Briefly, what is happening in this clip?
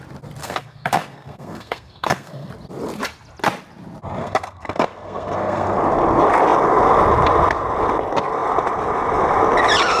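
Skateboard tricks.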